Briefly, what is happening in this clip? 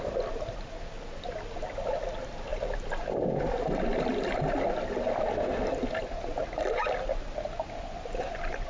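Water sloshing and gurgling, heard muffled through an underwater camera housing.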